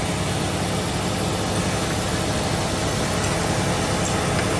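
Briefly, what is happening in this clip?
Engines of heavy utility bucket trucks running steadily, a low, even drone with no breaks.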